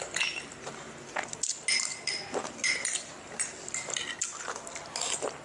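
Metal spoons clinking and tapping against small ceramic bowls while people eat, in many light, irregular clinks, some with a short ring.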